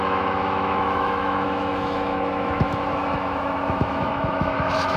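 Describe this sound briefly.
Powered paraglider (paramotor) engines droning steadily overhead at constant throttle, with a few light clicks scattered through.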